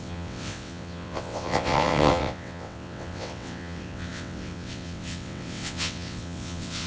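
Hands rubbing and scraping a dry sand-cement block, a gritty scratching with scattered small clicks. About one and a half seconds in comes a louder, brief rush of noise.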